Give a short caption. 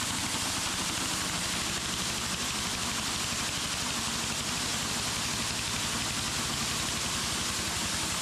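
A tipping trailer's donkey engine running steadily and noisily, driving the hydraulic pump that pushes oil into the ram to tip the body, with a steady hiss of grain pouring out of the raised trailer.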